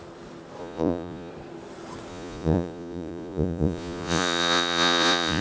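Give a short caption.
Cordless drill boring 1/8-inch holes through plastic Hyfax runners into a plastic sled hull.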